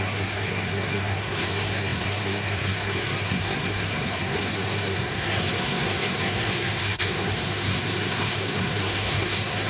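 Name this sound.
frying pan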